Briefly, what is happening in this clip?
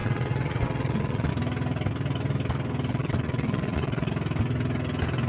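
Engine of a motorized outrigger banca running steadily at cruising speed.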